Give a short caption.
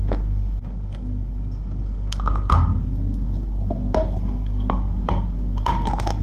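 Dry Yampil chalk coated with a chalk paste, bitten and chewed close to the microphone.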